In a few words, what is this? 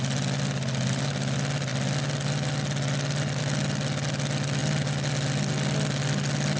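engine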